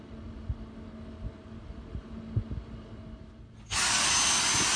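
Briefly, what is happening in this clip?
The refrigerator's Secop compressor and cooling fan run with a faint hum.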